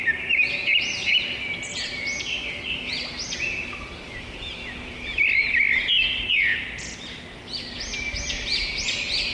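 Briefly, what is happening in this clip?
Many small birds chirping and twittering in a dense, overlapping chorus of quick rising-and-falling calls.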